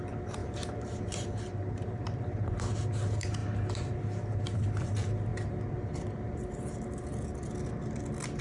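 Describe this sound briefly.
Small scissors snipping paper, a scattered run of soft clicks with a few sharper snips, over a faint steady hum.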